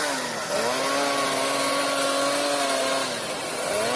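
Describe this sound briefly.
Two-stroke chainsaw carving wood, revving up and down over and over.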